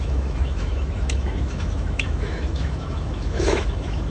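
Wet mouth clicks and lip smacks of someone eating mango, a few separate sharp clicks with a short wetter smack about three and a half seconds in and the loudest click near the end, over a low steady hum.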